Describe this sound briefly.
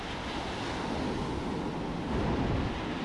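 Ocean surf breaking and washing up the sand around the feet, the wash swelling and easing, with wind buffeting the microphone.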